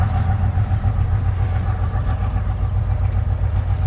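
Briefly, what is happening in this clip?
Soviet 2TE10L two-section diesel locomotive passing slowly, its 10D100 two-stroke opposed-piston diesel engines making a steady low drone.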